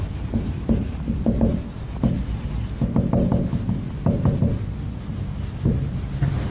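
Marker pen writing on a whiteboard: a run of short, irregular scratching strokes and taps as letters are written, over a low steady hum.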